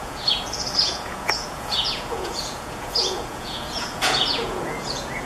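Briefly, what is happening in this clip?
Small birds chirping.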